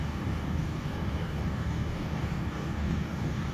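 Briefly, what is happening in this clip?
Moscow Metro train heard from inside the car as it pulls out of a station and runs into the tunnel.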